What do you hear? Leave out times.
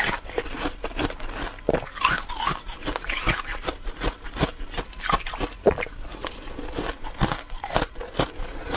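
Shaved ice being crunched and chewed in the mouth: a dense, continuous crackle of small crunches.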